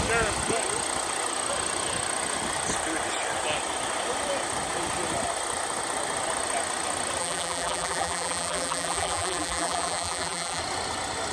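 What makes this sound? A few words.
truck engine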